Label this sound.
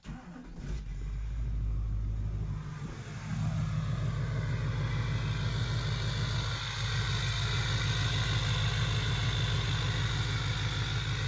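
pickup truck engine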